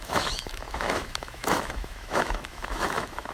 Soundscapes > Nature
Walking over black tarp while softly raining 10/23/2021
sound of walking over a large tarp while raining
bare-feet, farm, farmlife, field-recording, sof-rain, steps, walk, walking, walking-sound